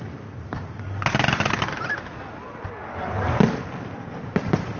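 Aerial fireworks going off: several sharp bangs of shells bursting, with a stretch of dense crackling about a second in.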